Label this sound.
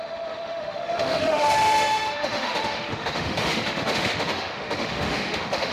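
train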